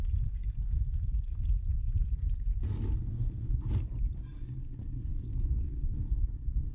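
A stream of green-tinted flush water draining from a motorcycle engine's cooling system into a plastic bucket, splashing steadily as the distilled-water flush is emptied during a coolant change. Two brief knocks come about two and a half and three and a half seconds in.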